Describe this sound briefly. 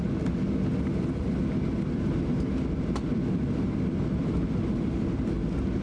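Steady low cabin rumble inside a Boeing 737-800 taxiing after landing, the CFM56 engines running at idle. Voices come through it at intervals.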